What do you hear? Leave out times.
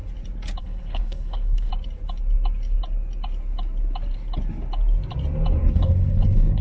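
Car cabin sound.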